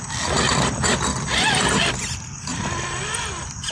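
Traxxas TRX-4 Blazer RC crawler's electric motor whining in short bursts as the truck is throttled on and off while climbing rocks, with a click of the chassis or tyres on stone at the start. The pitch of the whine rises and falls with each burst.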